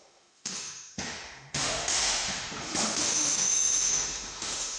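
Boxing-gloved strikes landing on a leather heavy bag: about seven sharp thuds at an uneven pace, each dying away quickly.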